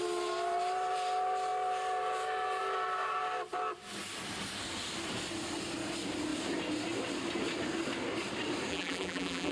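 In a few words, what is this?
steam whistle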